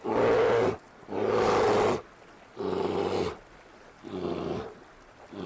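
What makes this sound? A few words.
bear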